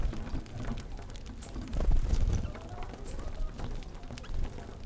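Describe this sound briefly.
Saffron finches feeding on grain on a wooden platform feeder: irregular pecking taps on the board, brief high chirps now and then, and soft low thumps.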